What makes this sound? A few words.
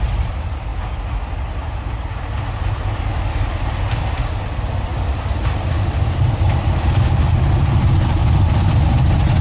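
diesel locomotive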